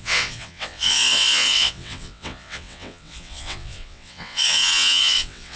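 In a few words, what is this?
fishing reel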